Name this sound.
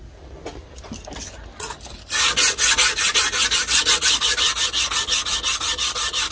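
scrubbing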